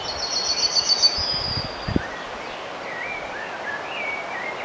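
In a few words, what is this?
bird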